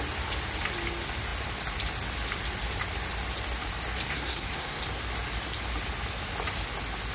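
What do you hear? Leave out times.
Steady rain falling on trees, lawn and patio, with scattered close drops ticking through the hiss.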